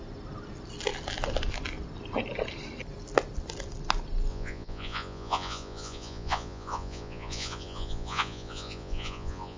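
Irregular crisp crackling and crunching of a soufflé omelette's browned crust as it is broken apart with chopsticks and eaten.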